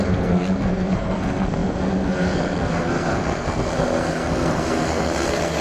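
Speedway motorcycles' 500 cc single-cylinder methanol engines racing on the dirt track, their pitch rising and falling as the riders throttle through the bend. They get louder and sharper from about two and a half seconds in, as the pack comes past.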